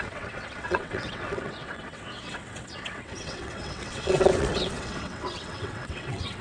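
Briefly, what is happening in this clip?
A flock of house crows cawing at intervals.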